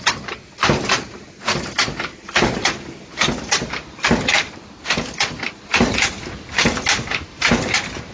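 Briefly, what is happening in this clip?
Wooden handloom being worked.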